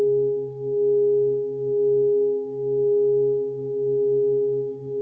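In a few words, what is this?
meditation tone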